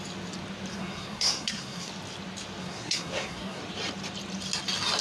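A slotted spoon stirring soaked rice and lentils in a watery pot, with wet sloshing and a few short scrapes and knocks against the pan. A faint steady hum runs underneath.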